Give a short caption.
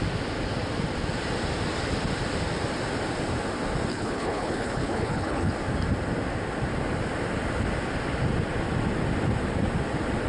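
Ocean surf breaking and washing up the beach, a continuous rushing hiss, with wind buffeting the microphone.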